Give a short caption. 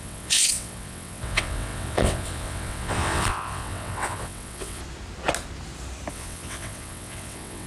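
Scattered sharp clicks and taps of handling on a silicone work mat, from a snap-off utility knife and wire.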